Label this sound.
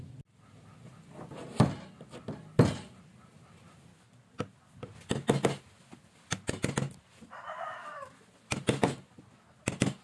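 chisel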